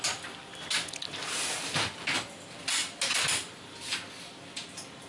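A single computer mouse click at the start, then faint, scattered short clicks and small knocks at irregular intervals over a low steady hiss.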